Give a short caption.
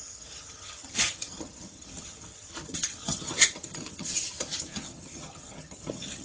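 Small sharp clicks, taps and rattles as the metal case of a Hol-Dem solid-state electric fence charger is handled and screwed back together with short Phillips screws.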